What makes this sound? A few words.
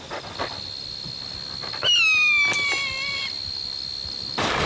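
hawk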